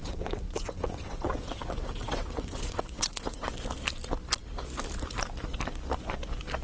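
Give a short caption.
Close-miked eating of roast chicken: biting into and chewing the meat and skin, with a constant run of small sharp crunching clicks. A steady low hum runs underneath.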